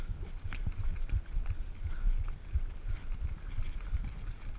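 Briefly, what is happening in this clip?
Mountain bike riding fast down a dirt singletrack: a steady low rumble of tyres on the trail and wind buffeting the microphone, with occasional sharp knocks and rattles as the bike hits bumps.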